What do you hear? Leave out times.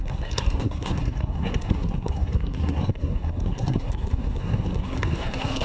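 Mountain bike riding fast down a dirt trail: wind rushing over the chest-mounted camera's microphone, with tyres running over loose gravel and the bike rattling in a steady run of small knocks.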